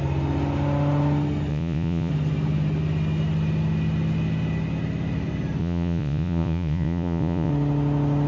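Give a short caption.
Inside a Tosa Kuroshio Railway 9640-series diesel railcar under way: the diesel engine running with a loud, steady low drone over the rumble of the running gear.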